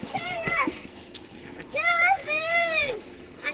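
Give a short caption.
A toddler's voice: a string of short, high babbling calls and squeals, with light splashing of small feet in shallow water at the shoreline.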